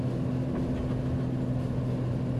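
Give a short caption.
New Holland 8070 combine harvester's diesel engine running hard with its half-tracks churning and rattling in deep mud. The engine note holds steady.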